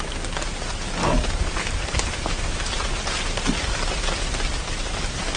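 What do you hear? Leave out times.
Light rain falling, a steady hiss with many scattered drop ticks.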